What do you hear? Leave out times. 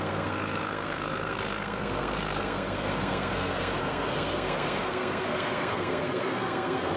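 Low-flying military helicopters passing overhead: loud, steady rotor and engine noise, with its pitch slowly shifting as they pass.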